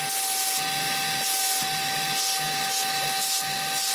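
Brigii M1 mini handheld vacuum running: a steady high motor whine over a rush of air whose hiss surges in and out irregularly. A lot of air is blowing out of its USB-C charging port, which is strange for the unit.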